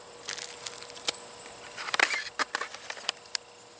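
Small clear plastic zip bag crinkling and rustling in the hands, with irregular light clicks from the metal split rings and clip inside it. The loudest crinkling comes about two seconds in.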